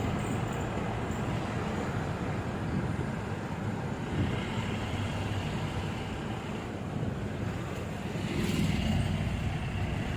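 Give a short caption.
Car on the move: steady engine and road noise.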